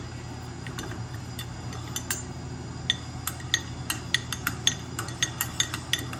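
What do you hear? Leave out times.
Metal clutch parts of a Polaris Sportsman ATV clicking and clinking as they are fitted together by hand on the clutch shaft. The taps are light and irregular.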